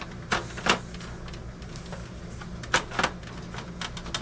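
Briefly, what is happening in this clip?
Ryobi cordless drill/driver running briefly in reverse to back screws out of a dehumidifier's plastic housing.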